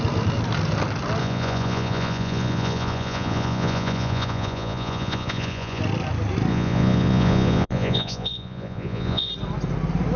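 Busy street noise: traffic and background voices, with scattered light clicks. Near the end the sound cuts off abruptly, followed by quieter street noise with two short high beeps.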